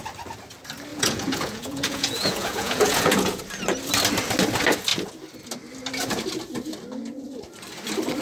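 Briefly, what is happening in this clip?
Racing pigeons cooing over and over in a small wooden loft.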